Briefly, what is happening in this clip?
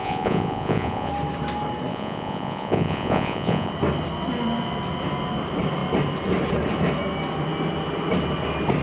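Electric tram heard from on board, its traction motors whining.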